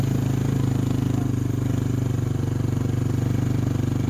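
Quad (ATV) engine running at a steady speed while towing a sled on a tow strap, a dense low drone that holds even throughout.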